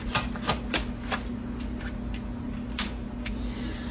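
A deck of tarot cards being shuffled and handled: a quick run of light card flicks and taps in the first second or so, then one sharp snap of a card about three seconds in, over a faint steady hum.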